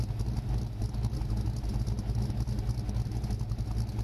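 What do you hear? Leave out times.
Ford Racing 306 cubic-inch small-block V8 with an E303 cam idling steadily, its exhaust note heard at the tailpipe.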